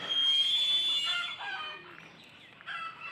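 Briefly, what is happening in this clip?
Chickens calling.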